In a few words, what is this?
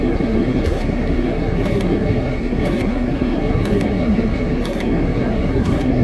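truck engine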